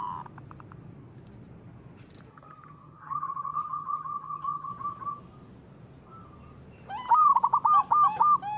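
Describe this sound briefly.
Zebra dove (perkutut) singing.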